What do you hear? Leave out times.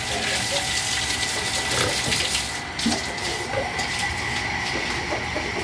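Water running steadily in a concrete pig pen, with a thin steady high tone underneath.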